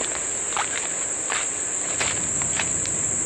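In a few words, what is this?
footsteps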